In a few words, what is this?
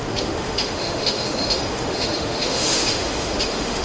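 EMF meter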